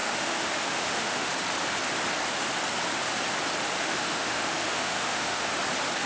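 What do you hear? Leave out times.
Mountain stream cascading over rocks: a steady rush of water.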